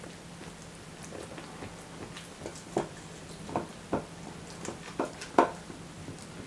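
Silicone spatula scraping and knocking against the inside of a metal springform ring: a string of about seven short soft knocks, the loudest about five and a half seconds in, over a faint steady hum.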